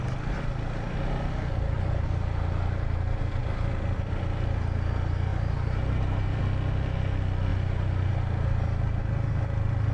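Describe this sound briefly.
Yamaha MT-15's 155 cc single-cylinder engine running steadily at low revs in low gear while the bike descends a steep slope at low speed, a constant low drone.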